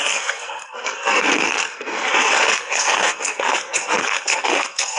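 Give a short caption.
Crunching and crackling of a block of ice coated in matcha powder being bitten and chewed, close to the microphone.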